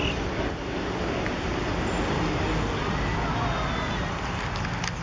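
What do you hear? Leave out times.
Outdoor field-side ambience: distant voices of young players over a steady low rumble.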